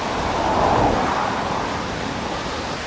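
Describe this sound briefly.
Water pouring over a small river weir and churning white at its foot: a steady rushing noise that swells louder now and then.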